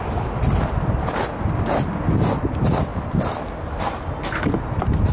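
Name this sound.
footsteps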